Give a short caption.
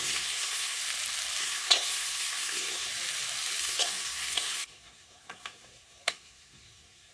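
Onions and green chillies frying in hot oil in a kadai, sizzling steadily.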